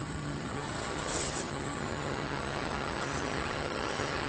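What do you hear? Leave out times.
Firstar 2000 RC motor glider's propeller motor running, heard from the onboard camera under a steady rush of airflow.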